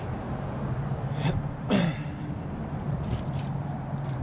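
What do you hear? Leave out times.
Clicks and metallic clanks of tools and furnace parts being handled as the burner is worked loose, over a steady low hum.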